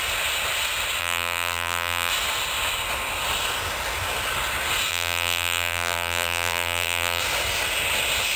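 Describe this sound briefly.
Narrow-gauge Rio Grande K-36 steam locomotive No. 484 passing with its passenger train: a steady hiss of steam and exhaust over the rumble of the train.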